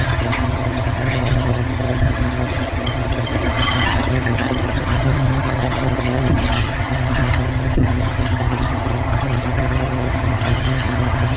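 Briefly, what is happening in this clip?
Tempe strips and spices bubbling and sizzling in a sauce in a nonstick wok as a silicone spatula stirs them, with a few sharp knocks of the spatula against the pan. A steady hum runs underneath.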